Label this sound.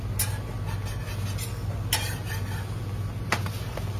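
spatula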